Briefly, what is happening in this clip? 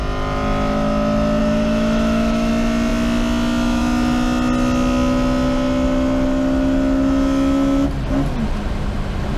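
Built Toyota 4A-GE 20-valve 1.6-litre four-cylinder pulling hard at full throttle through the gears, heard from inside the car.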